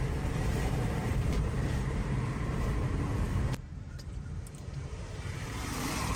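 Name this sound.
car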